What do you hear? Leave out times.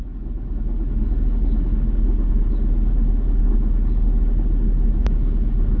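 Car idling, heard from inside the cabin.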